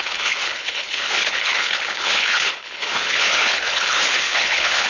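A paper gift bag rustling and crinkling as it is handled and opened, with a few sharp crackles in the first half and a fuller, busier rustle near the end.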